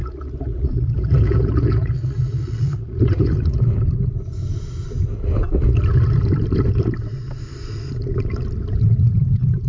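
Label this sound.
breathing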